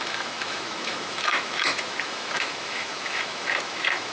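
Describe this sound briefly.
Small screws being worked out of a plastic action-camera back with a small screwdriver.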